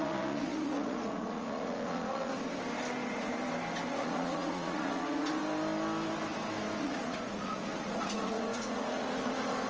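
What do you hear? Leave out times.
Volkswagen Vento VR6 race car's VR6 engine heard from inside the cabin at racing speed, its revs climbing and dropping repeatedly through gear changes.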